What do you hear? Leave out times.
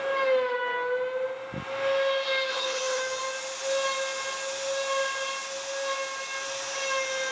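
Trim router serving as a CNC router's spindle, running at a high, steady whine while its bit carves a relief into a wooden panel, with a hiss from the cutting.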